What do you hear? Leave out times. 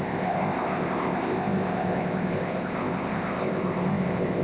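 A pack of saloon stock cars racing, many engines running at once in a loud, steady drone whose pitches rise and fall as the cars accelerate and lift off through the turns.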